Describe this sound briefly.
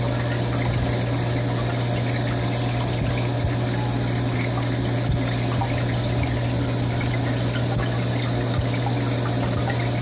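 Aquarium equipment running: a steady low hum under trickling water, with a few faint clicks.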